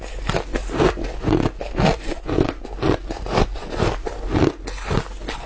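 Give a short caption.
Packed shaved ice crunching as it is bitten and chewed close to the microphone: a rapid, continuous run of crisp crunches.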